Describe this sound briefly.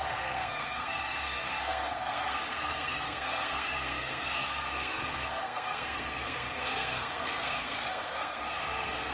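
Electric fillet knife running steadily as its blades cut down along a crappie's backbone.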